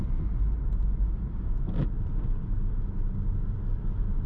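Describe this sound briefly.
Inside the cabin of a Renault Laguna II with a 1.8-litre 16-valve four-cylinder petrol engine cruising at steady speed: a constant low engine hum mixed with tyre and road noise.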